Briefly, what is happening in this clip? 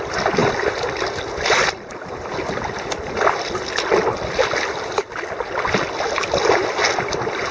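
Choppy sea water splashing and rushing against a sea kayak's hull, in uneven surges as the waves pass under the boat.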